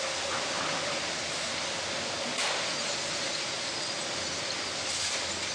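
Steady running noise of a sawmill band headrig and carriage, with one loud bang about two and a half seconds in and a shorter, higher burst of noise near the end, as a log is handled onto the carriage.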